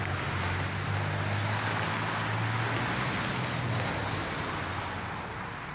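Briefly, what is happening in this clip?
A motor vehicle passing close by on the street.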